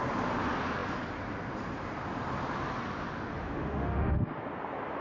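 Road traffic going by on a city street: a steady traffic hum with a vehicle passing early on and a low rumble near four seconds. The hiss drops away abruptly about four and a half seconds in.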